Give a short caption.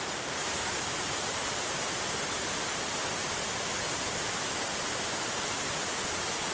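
Waterfall rushing: a steady, loud, even wash of falling water that does not change.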